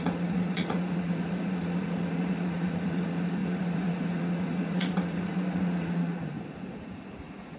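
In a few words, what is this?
exhaust fan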